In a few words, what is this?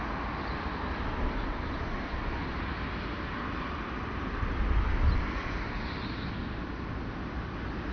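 jet engine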